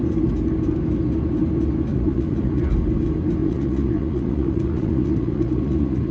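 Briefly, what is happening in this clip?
Steady low rumble of a moving vehicle, heard from inside.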